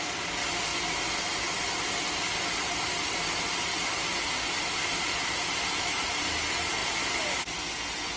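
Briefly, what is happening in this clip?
Band sawmill running steadily, its blade sawing lengthwise through a large mahogany log.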